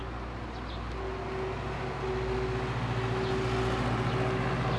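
A motor engine running steadily with a low hum, growing louder from about halfway through.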